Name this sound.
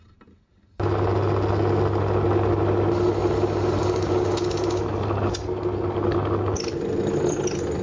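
drill press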